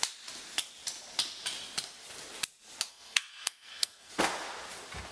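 A toddler's bare hands slapping on a hardwood floor as he crawls fast: about a dozen sharp, irregular taps, then a louder thump about four and a half seconds in.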